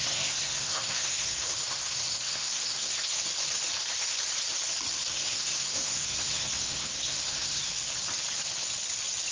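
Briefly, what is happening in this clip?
Breaded chicken drumsticks deep-frying in hot oil on a low flame: a steady sizzling hiss.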